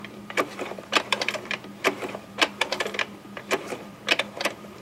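Sewing machine's needle mechanism worked slowly, giving faint, irregular light clicks about two or three times a second over a faint steady hum.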